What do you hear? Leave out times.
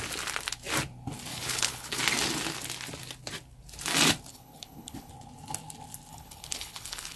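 Floam, clear slime packed with tiny polystyrene foam beads, crackling and crunching as hands squeeze, knead and pull it apart, in a run of irregular bursts.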